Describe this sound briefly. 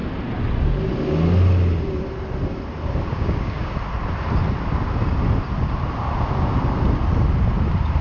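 City street traffic running steadily.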